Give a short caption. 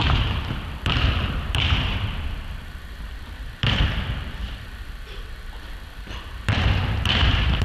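Basketball bouncing on a hardwood court: about nine sharp, irregular bounces.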